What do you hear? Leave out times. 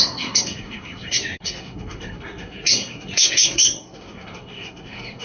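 Caged kakariki (red-fronted parakeets) chattering.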